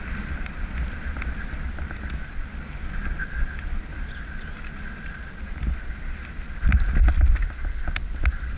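Mountain bike rolling downhill on a trail: steady low rumble of tyres and wind on the camera, with a cluster of sharp knocks and rattles from the bike about six and a half to eight and a half seconds in as it runs over rougher, stony ground.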